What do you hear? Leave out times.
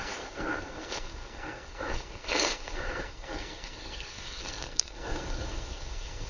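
Outdoor ambience on a windy dune path.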